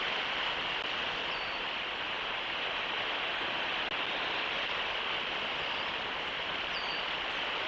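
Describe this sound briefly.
Steady rushing outdoor noise of wind and surf.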